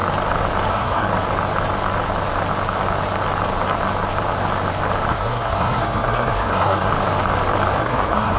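Steady hiss with a low hum from an old film soundtrack, with no other distinct sound.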